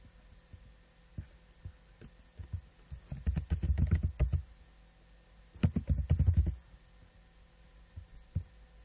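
Typing on a computer keyboard in two quick bursts of keystrokes, with a few single clicks before and after.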